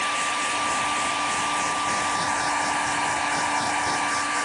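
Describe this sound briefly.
Hand-held hair dryer blowing steadily with a constant whine, drying freshly brushed chalk paint to speed up the crackle finish.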